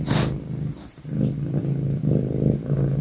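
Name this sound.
cat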